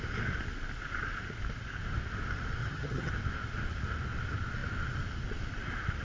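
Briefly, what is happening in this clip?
Wind buffeting a moving action camera's microphone in an uneven low rumble, over the steady hiss of a snowboard sliding across packed snow.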